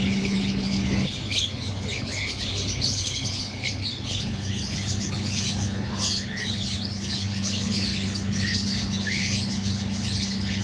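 A dense chorus of caged pet birds (lovebirds, cockatiels, canaries and budgerigars) chirping and squawking over one another in constant high chatter. Under it runs a steady low hum that drops out for about three seconds near the start.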